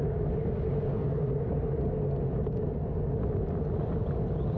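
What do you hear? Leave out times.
Steady loud wind and road rumble on the microphone of a camera riding along on a bicycle.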